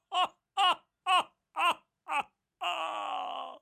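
Theatrical laughter from a man's voice: a run of 'ha' bursts about two a second, each falling in pitch, ending in one long drawn-out held note near the end.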